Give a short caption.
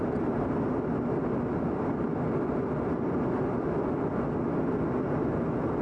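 Steady airliner cabin noise in flight, heard from inside the cabin: an even, unbroken rush of engine and airflow noise, deep and full, with no changes.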